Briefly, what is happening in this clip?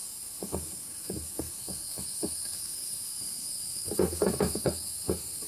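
Rubber intake manifold gaskets being pressed by hand into the manifold's grooves.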